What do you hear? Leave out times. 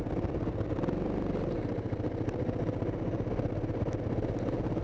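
Hyosung GT650 motorcycle's V-twin engine heard while riding.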